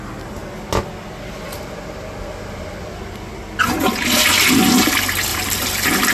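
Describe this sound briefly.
Briggs Altima toilet flushing.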